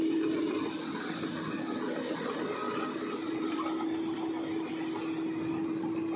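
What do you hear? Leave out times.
Bulldozer's diesel engine running with a steady hum.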